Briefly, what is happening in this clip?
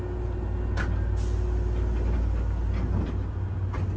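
Steady low hum inside the driver's cab of a stopped Nishitetsu electric train.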